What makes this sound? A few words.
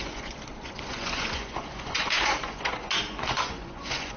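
plastic bag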